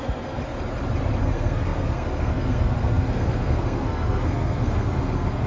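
Car engine idling, heard from inside the cabin as a steady low rumble that rises slightly about half a second in and then holds.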